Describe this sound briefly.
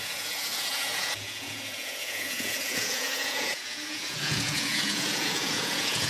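Model railway trains and a model tram running on the layout's track.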